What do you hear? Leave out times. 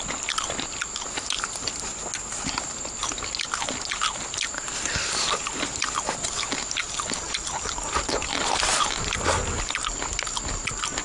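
Close-up biting and chewing of roasted palm weevil grubs eaten off a bamboo skewer: many irregular mouth clicks and crunches.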